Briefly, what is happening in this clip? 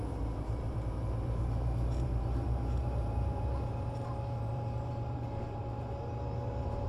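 Solaris Urbino 18 IV articulated bus with a DAF diesel engine and Voith Diwa 6 automatic gearbox pulling away. The engine pitch climbs and drops several times as the gearbox shifts up.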